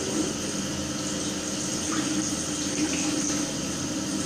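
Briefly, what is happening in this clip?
Bathroom tap running steadily into a sink, the stream splashing over an electric rotary shaver's opened head as it is rinsed out.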